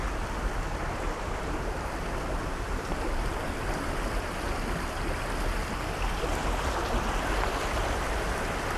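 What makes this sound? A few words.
river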